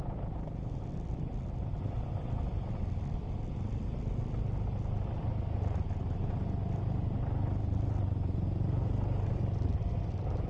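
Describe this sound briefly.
Motorcycle engine running with a continuous low rumble while riding slowly through congested traffic, with cars and other motorbikes close around.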